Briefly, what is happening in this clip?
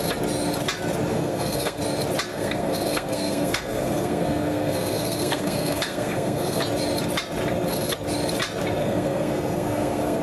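Forging press running with a steady motor hum while a red-hot damascus billet is squeezed between its dies, with frequent clinks and knocks of steel spacer blocks, tongs and falling scale.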